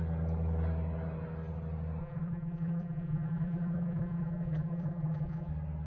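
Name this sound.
engine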